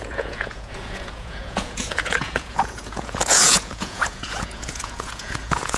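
Irregular footsteps and small knocks, with a short burst of hiss about three and a half seconds in and another near the end.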